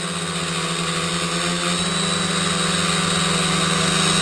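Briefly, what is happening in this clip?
Quadcopter's four brushless motors (Exceed RC Rocket 2215 920kv) spinning APC 10x3.8 propellers, picked up by the GoPro mounted on the craft. A steady buzzing hum with a high whine, wavering slightly in pitch as the throttle changes.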